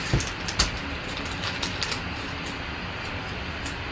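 Trading cards being handled and shuffled by hand: light clicks and taps of card edges, two clearer ones within the first second, over low room noise.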